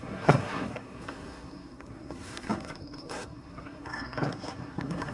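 Soft footsteps and clothing rustle, a few light scattered steps, under a faint high steady tone.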